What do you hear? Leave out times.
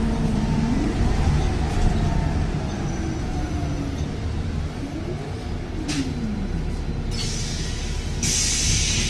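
Road and engine noise of a moving vehicle.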